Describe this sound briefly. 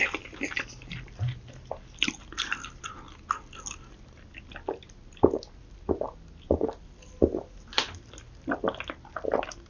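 Close-miked eating sounds: crisp crunching bites and chewing of a raw green vegetable, many sharp crunches close together, thinning later to slower, separate wet mouth clicks.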